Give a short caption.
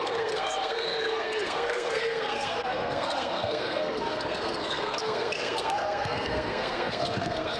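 Live basketball game sound in a large gym: a ball bouncing on the court, sneakers squeaking in several short high squeals, and players and spectators talking.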